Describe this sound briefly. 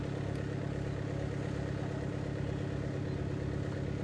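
PZL-110 Koliber 160A light aircraft's four-cylinder piston engine idling steadily on the ground, an even, unchanging engine beat.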